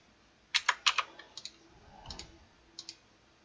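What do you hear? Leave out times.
Computer keyboard keys tapped a few quick strokes at a time, with pauses between.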